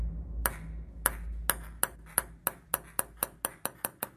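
A table tennis ball bouncing on a hard surface, the clicks coming quicker and quicker as it settles toward rest. A low rumble fades away under the first few bounces.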